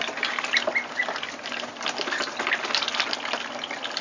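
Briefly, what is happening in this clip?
Ducklings peeping in clusters of short, high chirps, over many small clicks and splashes of their bills dabbling in the water tray.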